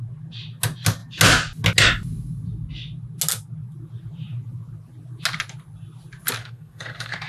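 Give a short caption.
Small magnetic balls clicking and snapping together at an irregular pace, with a few louder snaps, over a steady low hum.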